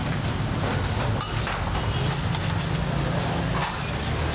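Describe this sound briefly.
Metal ladle and kitchen scissors clicking and clinking against a steel stockpot of beef pares, over a steady low mechanical hum.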